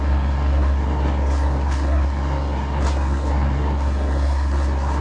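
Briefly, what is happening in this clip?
Sawmill machinery running: the conveyor chains and drives make a loud, steady drone with a constant low hum.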